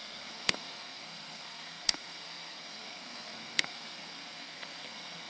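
Three sharp computer mouse-button clicks, a second and a half or so apart, over a steady hiss.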